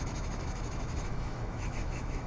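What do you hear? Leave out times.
Graphite shading rubbed back and forth on drawing paper, with a dark drawing pencil and a paper blending stump working the dark cast shadow of a drawing.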